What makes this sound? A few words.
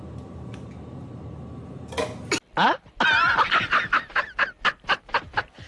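laughter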